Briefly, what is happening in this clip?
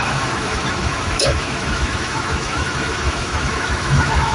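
Steady road noise inside a moving car.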